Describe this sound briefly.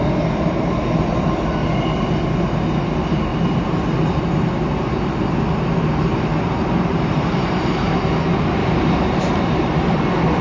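Interior running noise of a Bombardier C951 metro train moving through a tunnel: a steady rumble of wheels on rail.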